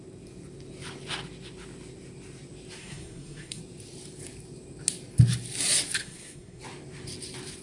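Coconut husk being pried and torn apart by hand, with scattered scratchy rips of fibre. A little past halfway, a sharp knock is followed by a louder tearing rasp.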